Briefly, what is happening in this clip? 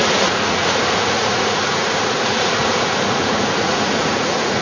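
Ocean surf breaking on a beach.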